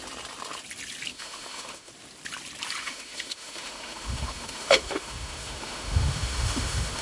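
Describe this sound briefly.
Water trickling and splashing steadily, with a few sharp knocks and clicks along the way.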